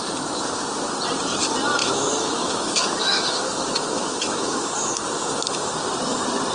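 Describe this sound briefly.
Sharp, irregular clicks of a female common chaffinch pecking and husking sunflower seeds on a wooden feeder tray, over a steady outdoor background hum.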